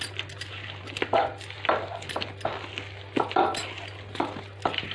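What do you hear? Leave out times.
Urad dal batter being mixed in a bowl.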